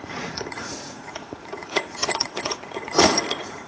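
Metal-on-metal clicks and light clanks as the rotor of the Honda E-Drive hybrid transaxle's drive motor is slid down over its shaft and motor gear. A run of quick ticks comes about two seconds in, and one louder knock a little after three seconds.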